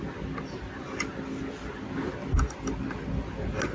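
Metal tips of multimeter test probes clicking against the components and connectors of a laptop motherboard: a few separate sharp ticks, the strongest near the end. A dull knock comes about two and a half seconds in.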